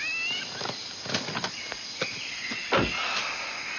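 Jungle ambience: short gliding bird-like calls over a steady high insect drone, with a few light knocks and one sharp thump about three seconds in.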